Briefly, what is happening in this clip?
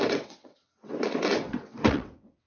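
Power cord being pulled out of the Samsung VW9000 canister vacuum's retractable cord reel in about a dozen short pulls with brief pauses between them.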